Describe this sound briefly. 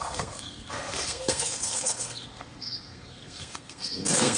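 German Shepherd puppy lapping water and pawing at a stainless steel bowl, with faint splashing and knocking as the bowl tips onto its side. Faint bird chirps now and then.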